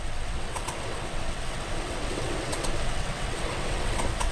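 Computer mouse clicking, four short clicks spaced over a few seconds, over a steady low background hum.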